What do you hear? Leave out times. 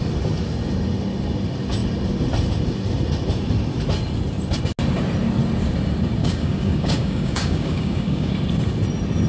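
Passenger train running on the rails, heard from aboard the moving coach.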